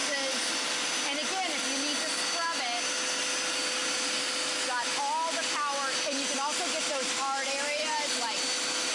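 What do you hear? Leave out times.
Hoover Power Scrub Elite carpet cleaner running, its suction motor drawing through the hose and hand tool as it is worked over a carpeted stair. It makes a steady rushing noise with an even hum and a high whine, unchanging in level.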